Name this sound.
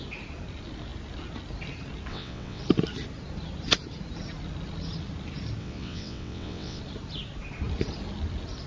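bird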